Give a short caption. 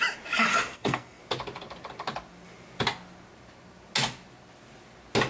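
Computer keyboard being typed on slowly.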